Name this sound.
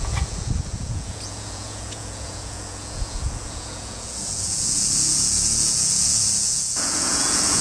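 insects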